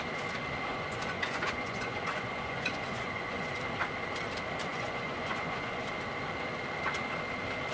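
Hot frying oil in a cast-iron pot sizzling steadily, with a faint high tone underneath. About half a dozen light sharp clicks stand out, like chopsticks tapping the wire draining rack as the fried chicken pieces are moved.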